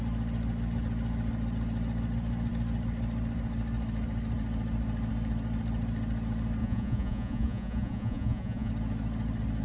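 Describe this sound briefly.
2006 Aston Martin Vantage's 4.3-litre naturally aspirated V8 idling steadily through its stock exhaust system, holding an even note with no revs.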